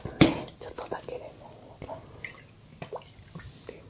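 Plastic bottle of Pokka Lemon 100 lemon juice being handled and opened, with a sharp click about half a second in, then small clicks and drips as the juice is shaken out over the fried food.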